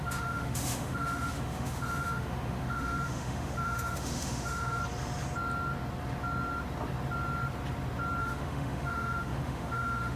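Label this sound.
backup alarm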